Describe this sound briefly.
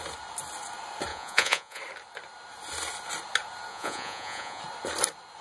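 Scattered light clicks and knocks of small RC shock parts (Traxxas Big Bore shock bodies, springs and caps) being handled, tapped together and set down on a workbench, with a few louder knocks among them.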